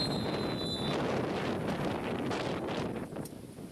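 Wind buffeting the microphone in a steady rumble, with a single high referee's whistle blast lasting about a second at the start.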